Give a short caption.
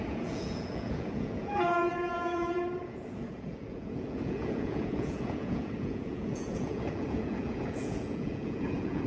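Indian Railways passenger coaches of an express train rolling past at speed, a continuous rumble and clatter of wheels on rail.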